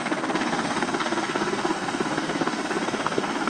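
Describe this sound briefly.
Sikorsky helicopter hovering: a steady, rapid rotor chop over the engine noise.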